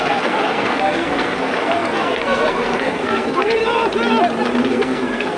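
Football stadium crowd: many voices shouting and calling over one another at an even level.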